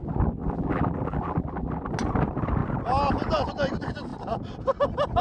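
Strong wind buffeting the microphone, a constant low rumble, with indistinct voices in the background in the second half. A single sharp click about two seconds in.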